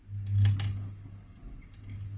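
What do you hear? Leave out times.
Miele Softronic W3523 front-loading washing machine running with an extreme overload of a winter blanket: its drum motor hums in spells.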